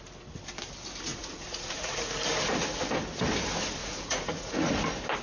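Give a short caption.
Hay rustling as it is pushed by hand into a wire rabbit cage, in irregular bursts, with a few knocks and rattles from the cage wire.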